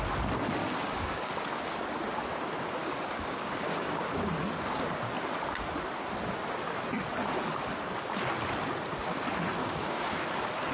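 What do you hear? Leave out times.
Shallow river water rushing and splashing over rocks around a drifting packraft, with scattered short knocks and splashes, two of them louder.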